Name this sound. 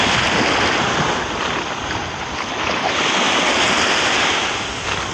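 sea waves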